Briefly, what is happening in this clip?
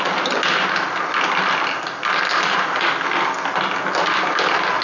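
Mini-golf marble machine running: the motorised marble lift working and marbles rolling and clicking through the tracks, a dense, continuous patter of small clicks and taps.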